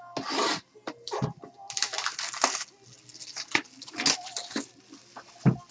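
Wrapping being torn off a cardboard trading-card box, in three rustling bursts of tearing, with a dull thump near the end as the box is handled.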